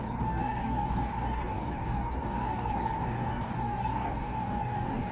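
Cabin noise of a THSR 700T high-speed train running through a tunnel: a steady rumble with a constant high hum over it.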